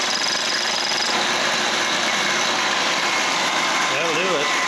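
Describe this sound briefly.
Milling machine running, its cutter machining a scope ring mount clamped in the vise: a steady loud mechanical noise with a high whine.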